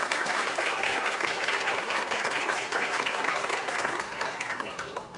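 Audience applauding for a graduate as she receives her diploma, the clapping fading out about five seconds in.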